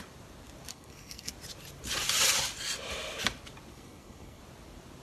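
X-Acto knife blade drawn along a ruler, cutting into foam core board: one scraping cutting stroke about a second and a half long, starting about two seconds in and ending in a sharp tick, with a few faint clicks around it. It is a second pass to cut through spots the first cut didn't go all the way through.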